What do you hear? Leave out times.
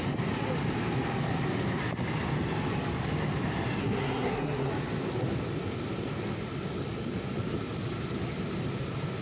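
Mumbai suburban local train (an electric multiple unit) running at speed, heard from inside the carriage through an open window.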